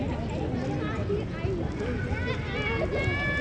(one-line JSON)
{"title": "Berlin, Weichselplatz - playground", "date": "2011-10-09 16:20:00", "description": "Weichselplatz, playground, sunday afternoon ambience", "latitude": "52.49", "longitude": "13.44", "altitude": "39", "timezone": "Europe/Berlin"}